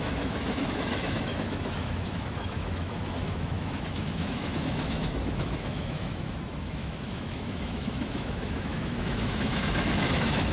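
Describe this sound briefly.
Empty intermodal freight cars of a CSX train rolling past close by: a steady rumble and rattle with repeated wheel clacks.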